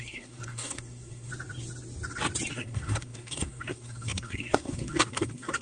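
Fine-grit sandpaper being rubbed by hand along a string trimmer's metal shaft tube: irregular rubbing and scuffing strokes with small clicks and squeaks, over a steady low hum.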